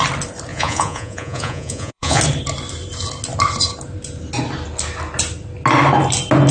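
Sweetcorn kernels poured from a plastic bowl into a steel pot of hot water, then scattered light clicks and taps of kernels and utensils against the pot, with a louder clatter near the end.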